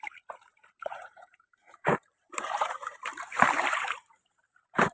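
Water sloshing and splashing in uneven bursts, with two sharper splashes, one about two seconds in and one near the end.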